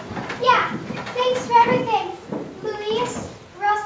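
Children speaking.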